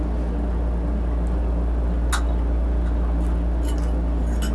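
A steady low hum runs under a few light clinks and clicks of spoons against plates and bowls at a meal table, the sharpest about two and a half seconds in and a small cluster near the end.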